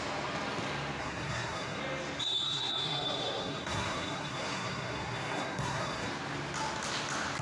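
Referee's whistle blown twice, one long steady blast about two seconds in and another near the end, with a few sharp volleyball hits between them and players' voices echoing in the hall.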